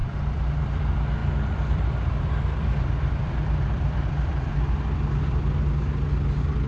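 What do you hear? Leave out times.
Heavy diesel engines running steadily: a loaded sugarcane truck and a sugarcane harvester working in the field.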